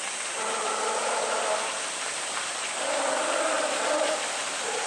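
Steady rushing of water in a polar bear's pool.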